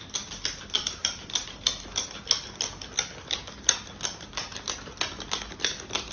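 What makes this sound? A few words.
toy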